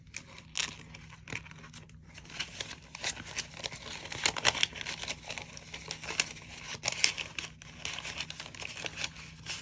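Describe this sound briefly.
Paper banknotes rustling as they are handled in a clear plastic budget-binder pouch, the plastic crinkling. The rustles and crackles are irregular.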